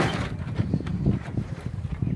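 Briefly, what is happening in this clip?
Knocks, clanks and scraping of a tractor PTO cardan shaft being worked loose from gear tangled on a trailer.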